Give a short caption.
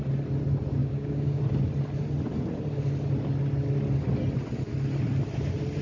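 Boat's outboard motor running steadily under way at towing speed, a constant drone, with the rush of the wake and wind buffeting the microphone.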